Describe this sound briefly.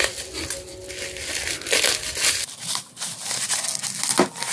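Plastic bubble-wrap mailer being handled and torn open by hand, crinkling with scattered sharp crackles.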